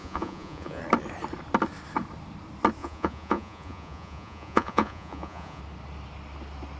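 A distant engine running with a low steady hum, under scattered light clicks and taps.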